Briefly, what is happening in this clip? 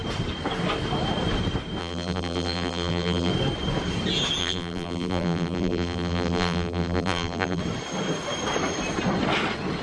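Train running along the track, clacking over rail joints, with a thin, high wheel squeal coming and going.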